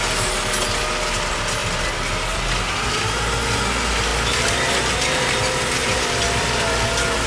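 Deutz-Fahr 6140 TTV tractor running steadily under load while it pulls a Kverneland CLC stubble cultivator through the soil, its engine drone mixed with the rattle of the cultivator's tines and frame and a wavering whine.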